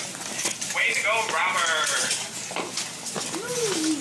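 An indistinct voice speaking briefly about a second in, then a drawn-out vocal sound that rises and falls in pitch near the end, with scattered light clicks in between.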